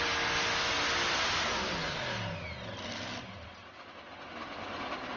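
Modified pulling tractor's supercharged engines at full throttle, then shutting off about one and a half seconds in and winding down in falling pitch, which marks the end of the pull.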